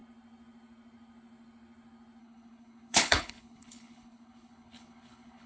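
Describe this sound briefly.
Darton Prelude E32 compound bow firing a 420-grain arrow.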